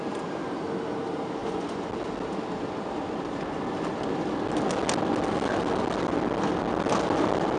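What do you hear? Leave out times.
A Boeing airliner's jet engines heard from inside the cabin during the landing roll.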